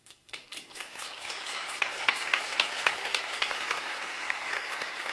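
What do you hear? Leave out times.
Theatre audience applauding.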